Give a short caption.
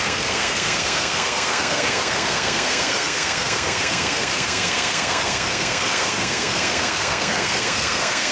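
Jet aircraft noise in two parts.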